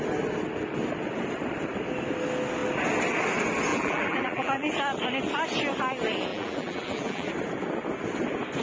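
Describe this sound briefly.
Steady road and traffic noise heard from a moving vehicle in dense city traffic: engines and tyres running continuously.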